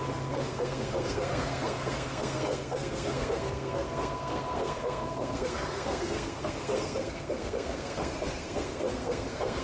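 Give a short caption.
Loaded coal hopper wagons of a long freight train rolling past, steel wheels clicking rhythmically over the rail joints.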